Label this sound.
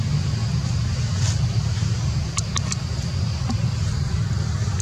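background noise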